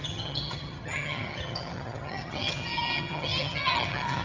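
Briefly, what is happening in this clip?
Basketball bouncing on a hardwood gym floor during play, repeated thuds that echo in the hall, with spectators' voices throughout.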